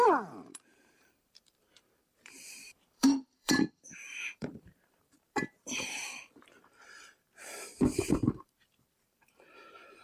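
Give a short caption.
Pneumatic impact wrench hammering loose the bolts on a steel hay rake wheel in several bursts.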